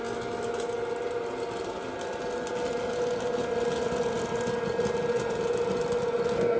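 Hot-air popcorn popper running: its fan motor hums with a steady whine over a rush of air, while kernels pop in quick scattered clicks and popped corn tumbles out of the chute. It grows a little louder near the end.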